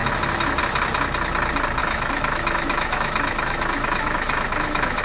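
Truck engine idling, with a fast, even knocking rattle.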